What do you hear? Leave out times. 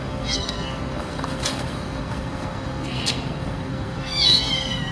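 Persian kittens mewing.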